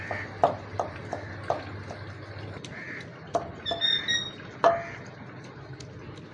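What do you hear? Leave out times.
Wooden pestle pounding strawberries in a clay mortar (kundi danda).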